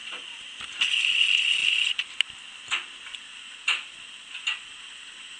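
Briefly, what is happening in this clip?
Budgerigars chattering.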